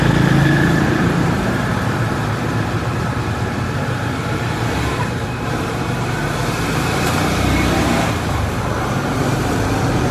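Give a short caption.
Road traffic going by: a steady rumble of vehicles that swells and fades several times.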